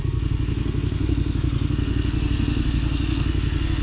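KTM adventure motorcycle's twin-cylinder engine running at low revs with a steady, even pulse as the bike crawls over loose rock.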